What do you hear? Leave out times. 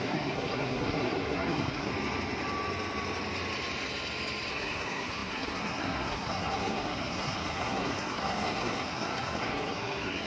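Tractor-driven wheat thresher running steadily, fed bundles of cut wheat, with the tractor engine turning it through a PTO shaft and V-belts.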